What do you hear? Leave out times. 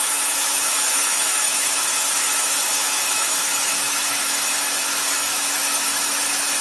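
Cordless drill running unloaded at a steady speed, its chuck turning about 3,000 rpm.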